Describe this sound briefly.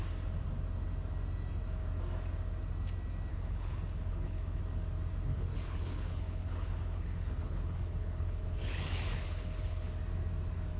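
Vehicle engine running steadily with a low rumble.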